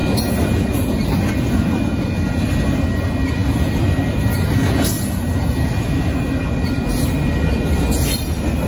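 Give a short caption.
Intermodal freight train's double-stack container cars rolling past with a loud, steady rumble, steel wheels clacking now and then over the rail. A faint, steady high-pitched squeal runs underneath.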